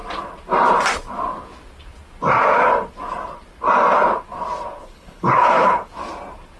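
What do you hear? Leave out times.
A man breathing hard through a set of dumbbell rows.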